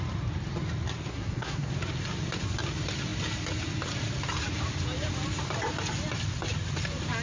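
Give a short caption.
Metal spatula scraping and clinking against a steel wok as chillies and paste are stir-fried, with the food sizzling.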